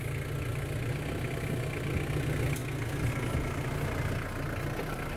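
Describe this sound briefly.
Off-road 4x4 engines, an Isuzu Trooper's 3.1 turbodiesel among them, running under load through mud and ruts.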